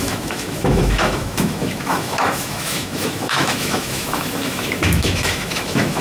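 Scattered sharp knocks and taps, about six of them at uneven intervals, with a dull thud about half a second in and another about four and a half seconds in.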